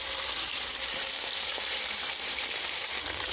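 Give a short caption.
Masala-coated fish steaks sizzling in hot groundnut oil on a wide flat griddle as they are laid in one by one: a steady sizzle with scattered pops and crackles.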